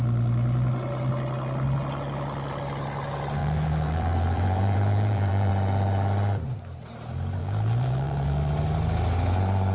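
Engines of an IFA truck and a Jeep Wrangler revving hard under load as the truck tows the Jeep out of deep mud. The engine note climbs and wavers, dips sharply about two-thirds of the way through, then builds again.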